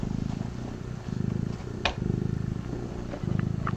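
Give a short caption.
Domestic cat purring, a low rumble that pulses in and out with each breath, with a few faint clicks on top.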